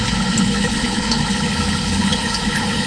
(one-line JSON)
{"title": "Brazo Oriental, Montevideo, Uruguay - casa de elsa, un canto de agua", "date": "2011-03-30 16:20:00", "description": "loveley dripping water in a cistern", "latitude": "-34.87", "longitude": "-56.17", "altitude": "30", "timezone": "America/Montevideo"}